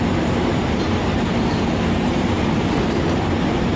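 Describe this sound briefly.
Long Island Rail Road electric multiple-unit train moving slowly through an underground station: a steady rumble of the cars with a low motor hum, and a high wheel squeal that comes and goes a few times. Occasional sharp clicks sound over it.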